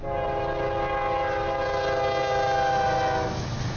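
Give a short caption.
Norfolk Southern freight train sounding its horn for a grade crossing.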